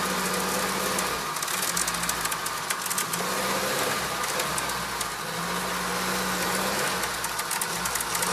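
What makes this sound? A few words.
car engine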